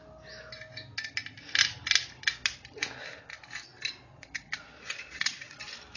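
A small screwdriver working the screws out of the back of a metal LED downlight housing. It makes irregular sharp clicks and scrapes of metal on metal.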